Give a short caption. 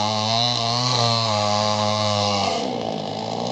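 58cc two-stroke chainsaw with a 20-inch bar running at high speed while cutting wood, its pitch wavering under load.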